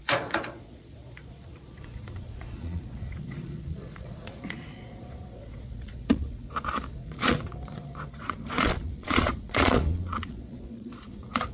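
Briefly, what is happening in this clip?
An 18-volt cordless drill spins a fly cutter through an aluminum plate.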